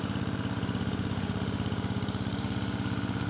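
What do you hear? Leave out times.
Small engine running steadily at an even speed throughout.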